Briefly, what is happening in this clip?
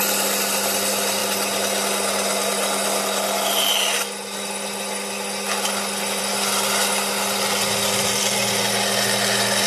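Benchtop bandsaw running and cutting through a wooden board: a steady motor hum under the rasp of the blade in the wood.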